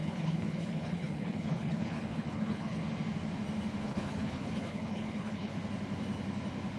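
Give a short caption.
Cummins ISL9 diesel engine of a NABI 40-foot transit bus running while the bus is under way.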